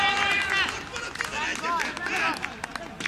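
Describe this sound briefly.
Men's voices shouting together as a goal goes in.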